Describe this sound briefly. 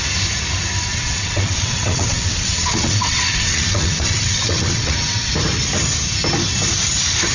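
Train rolling past: rail cars give a steady rumble and hiss, with a few sharp clicks of wheels on the rails in the latter half.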